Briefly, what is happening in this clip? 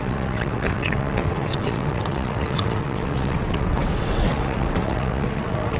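Steady background noise with faint scattered clicks and rustles of hands picking at food.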